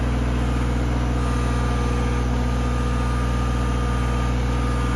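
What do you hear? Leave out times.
Three-cylinder Vanguard diesel engine of a Toro Wheel Horse DXi 523 ride-on mower running steadily.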